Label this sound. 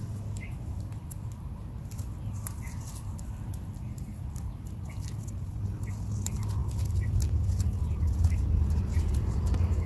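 fabric handling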